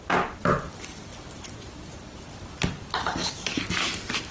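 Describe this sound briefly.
Lenormand cards being gathered up from a wooden table.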